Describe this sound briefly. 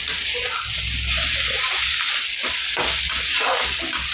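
Flat spatula stirring and scraping shredded chicken fry around a black kadai, with a steady sizzle of frying oil and scattered clicks of the spatula against the pan. The moisture has cooked off and the oil has separated, so the chicken is frying dry in its oil.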